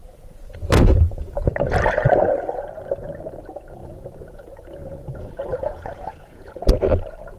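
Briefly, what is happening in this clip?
A diver moving through river water with the camera partly underwater.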